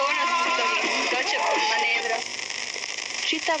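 Speech: a woman talking, with some held tones underneath, breaking off about two and a half seconds in; after a brief quieter gap, another voice begins near the end.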